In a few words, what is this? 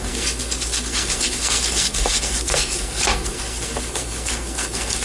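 hand tool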